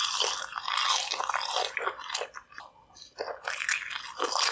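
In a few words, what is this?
chewing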